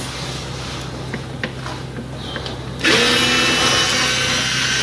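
Cordless screwdriver with a Torx 20 bit running steadily for about two and a half seconds, starting about three seconds in, as it drives a screw out of the plastic underbody cover; a few faint clicks of handling come before it.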